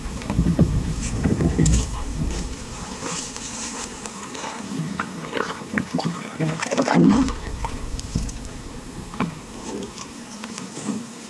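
A canoe being paddled: paddle strokes and drips in the water with scattered light knocks, and one louder thump about seven seconds in.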